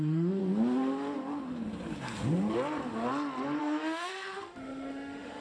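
Porsche 911 rally car's flat-six engine revving hard, the pitch climbing, dropping sharply at a throttle lift or gear change about two and a half seconds in, then climbing again. Near the end it cuts off abruptly and a second rally car's engine takes over with a steadier, level note.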